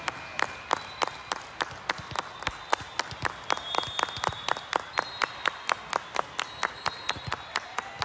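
Several people clapping their hands steadily, about four sharp claps a second and slightly uneven.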